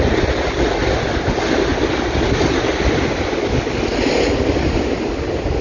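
Ocean surf washing over a rocky shoreline, a steady hiss with a louder wash about four seconds in, and wind buffeting the microphone with a low rumble.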